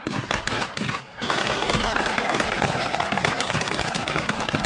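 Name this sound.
gunfire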